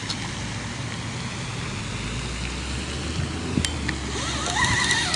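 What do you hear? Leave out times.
Outdoor ambience: a low steady rumble under a soft hiss.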